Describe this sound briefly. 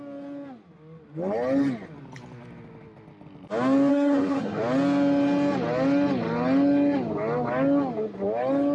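Ski-Doo snowmobile engine revving up and falling back again and again as the throttle is worked through deep powder.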